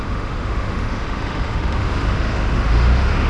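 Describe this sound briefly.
Road traffic at a city intersection: engines of cars and heavier vehicles running and passing over a steady low rumble. The engine pitch rises and falls as vehicles move off.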